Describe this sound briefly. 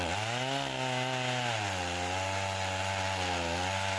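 Chainsaw at full throttle in an Alaskan chainsaw mill, ripping lengthwise through a black cherry log; the engine pitch dips and recovers again and again as it bogs under load.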